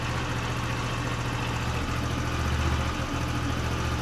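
Small scooter engine idling steadily, running again after repair.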